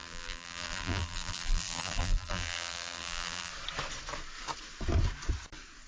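A caver's boots, gloves, clothing and gear scraping and knocking against mud and rock while squeezing down through a tight hole. There are irregular knocks, the strongest about a second in, around two seconds in and again around five seconds in, over a rough scraping rustle.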